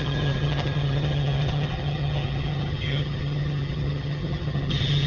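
Helicopter cabin noise: a steady engine and rotor drone with a strong low hum. It gets suddenly louder and brighter near the end.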